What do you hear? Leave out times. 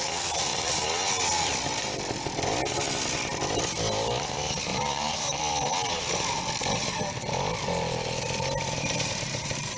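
Vintage trials motorcycle engine revving up and down in repeated short throttle bursts as the bike climbs over logs.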